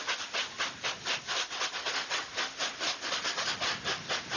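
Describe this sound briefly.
Exhaust of two steam locomotives, NSW C36 class 3642 and D59 class 5910, working hard up a steep grade: a fast, even stream of sharp chuffs with hiss.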